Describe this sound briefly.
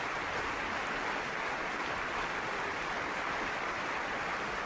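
Audience applause: dense, steady clapping that slowly grows quieter.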